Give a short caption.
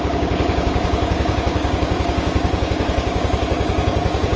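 Sawmill saw running steadily while a squared timber beam is fed through it lengthwise.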